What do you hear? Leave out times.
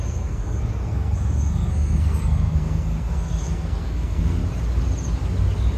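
Outdoor yard ambience.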